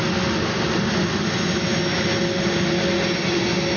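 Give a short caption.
Twin General Electric TF34 turbofan engines of an A-10 Thunderbolt II running steadily as the jet taxis, a constant jet whine with a few held tones.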